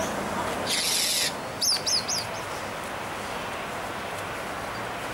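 Bird calling: three quick, high chirps, each falling in pitch, about two seconds in, just after a short loud burst of high hiss.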